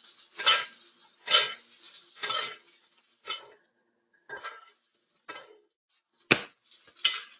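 A metal spoon scraping and clinking in a skillet about once a second as hot butter is spooned over a steak, with the loudest clink near the end.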